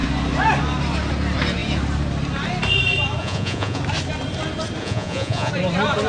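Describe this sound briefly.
Busy street ambience.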